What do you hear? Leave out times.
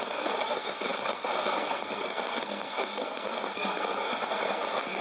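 Sony shortwave receiver's loudspeaker giving out steady hiss and static on an AM shortwave signal, the broadcast buried in the noise.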